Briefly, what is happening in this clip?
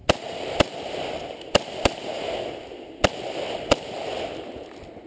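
Repeated sharp gunshots, irregularly spaced and dozens in all, over the scuff and rattle of a shooter moving on foot with a long gun.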